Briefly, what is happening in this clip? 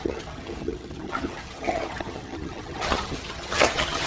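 Wood-shaving bedding rustling and crackling in short, irregular bursts as young puppies crawl through it.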